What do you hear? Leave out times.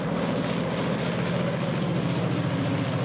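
Freight train wagons rolling steadily past on the rails.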